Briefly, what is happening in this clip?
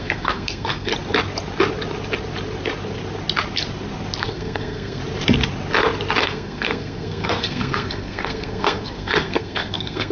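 Close-miked crunching bites and chewing of crispy fried chicken coating, many irregular crackles and wet chews, over a faint steady hum.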